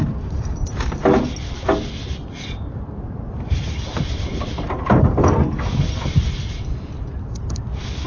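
Fishing reel being cranked and its drag ticking as a hooked pike pulls against the line, in stretches, with a few short knocks of handling; the loudest knock comes a little past the middle.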